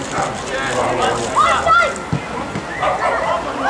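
Footballers shouting and calling to each other across the pitch during play: short, scattered voices heard from a distance over open-air background noise.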